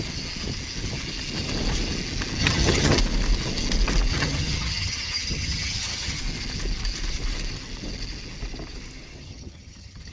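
Mountain bike descending a dirt forest trail at speed, heard from a GoPro mounted on the rider: wind buffeting the microphone with a rumble of tyres on dirt and scattered rattles of the bike over the rough ground. The noise is loudest in the middle and eases near the end.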